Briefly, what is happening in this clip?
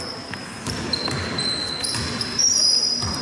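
Basketball play on a wooden sports-hall court.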